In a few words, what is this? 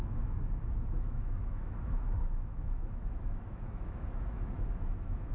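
car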